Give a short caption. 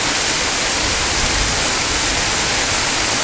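Heavy pre-monsoon rain pouring steadily onto trees, foliage and ground.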